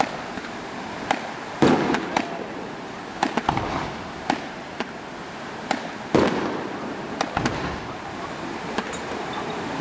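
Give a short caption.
Fireworks display: aerial shells bursting with several deep, echoing booms.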